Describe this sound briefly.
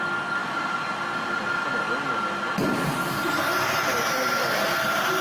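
Gantry CNC router running, a steady machine whine with a held high tone and hum as its head travels over the table.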